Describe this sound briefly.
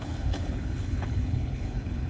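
A car seat being slid forward on its track.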